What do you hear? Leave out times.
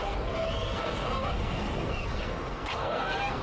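Harbour ambience.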